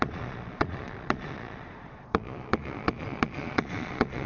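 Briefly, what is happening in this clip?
A cloth-wrapped hammer knocking on a squeegee tool pressed against a car's wing-mirror cap.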